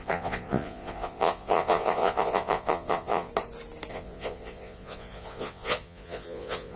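Hands handling a cardboard smartwatch box, fingernails tapping and scraping on the card in a quick run of sharp clicks, busiest and loudest in the middle and sparser near the end.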